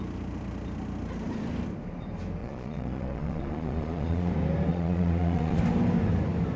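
Volvo B7RLE bus's rear-mounted six-cylinder diesel engine heard from inside the saloon, pulling away: from about three seconds in the engine note and a whine rise in pitch and get louder as the bus accelerates.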